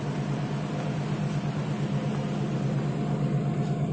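Passenger ship's engines droning steadily, heard from the open deck: a low, even, throbbing hum with a hiss of wind and water over it.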